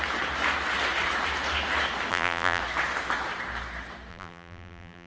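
Audience applauding a graduate, a dense patter of many hands clapping that dies away about three and a half seconds in.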